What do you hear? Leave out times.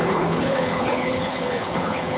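Volvo wheeled excavator working, its engine and hydraulics running steadily as the boom lowers the bucket into a trench. Sharp metallic clanks come through it.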